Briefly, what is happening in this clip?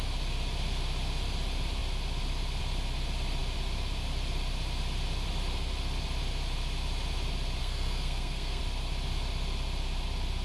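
Cessna 172's piston engine and propeller droning steadily in cruise, heard from inside the cabin.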